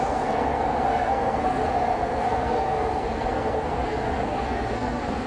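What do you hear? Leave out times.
Athens Metro Line 1 train running steadily, a continuous rumble with a steady drone, heard from aboard the carriage.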